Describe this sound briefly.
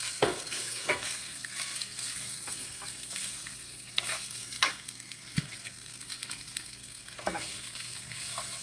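Cooked rice and vegetables being stir-fried in oil in a nonstick pan.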